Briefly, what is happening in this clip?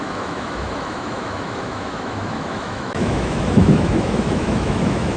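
Rushing floodwater: the steady rush of a swollen, muddy torrent.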